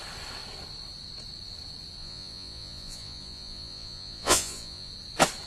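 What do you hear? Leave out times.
Crickets trilling faintly and steadily, one continuous high-pitched drone.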